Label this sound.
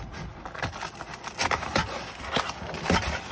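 cardboard box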